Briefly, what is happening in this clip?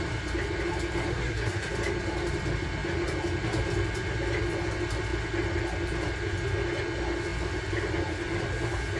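Sunlu Terminator 3 3D printer running a print: a steady mechanical whir from its motors and fans, with faint small ticks.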